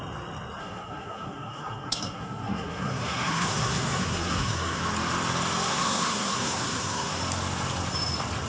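Steady low engine hum, joined about three seconds in by a loud, even rushing hiss that holds on.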